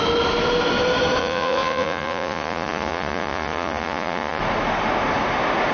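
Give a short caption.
Madrid Metro Serie 3000 electric train pulling away from the platform.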